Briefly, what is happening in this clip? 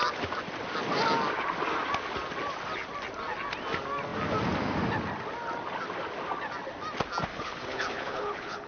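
A flock of Canada geese honking over and over, many short overlapping calls, with water splashing as birds bathe and beat their wings on the surface.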